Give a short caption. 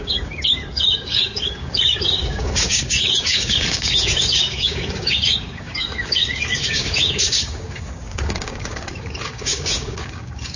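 A large flock of budgerigars chirping and chattering, with wings flapping as birds fly about; the chatter swells and dips in waves.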